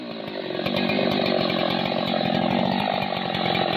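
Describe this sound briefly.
Large two-stroke chainsaw cutting through a thick hardwood log.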